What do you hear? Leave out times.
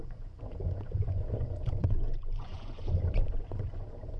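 Kayak being paddled on open water: steady paddle strokes splashing.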